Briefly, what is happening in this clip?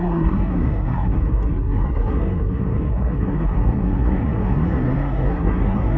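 USAC sprint car's V8 heard onboard at racing speed.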